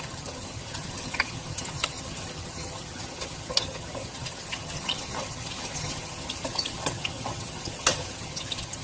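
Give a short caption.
Battered kangkong (water spinach) leaves frying in hot oil in a wok: a steady sizzle with scattered crackles and pops.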